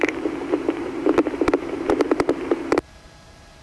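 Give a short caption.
Police radio transmission: a keyed channel with crackling hiss and clicks.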